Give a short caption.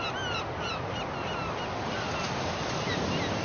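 Surf breaking on a beach, a loud steady wash.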